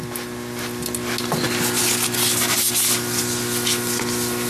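A cloth rubs and wipes along the oiled, hardened dovetail bed ways of a Hardinge HLV-H lathe, with a few light clicks, the sharpest near the end. A steady electrical hum runs underneath.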